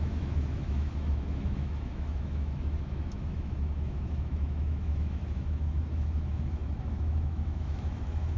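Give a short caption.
Steady low road rumble inside the cabin of a 2017 Ford Explorer driving on a wet highway in the rain: tyres on the wet road and engine noise.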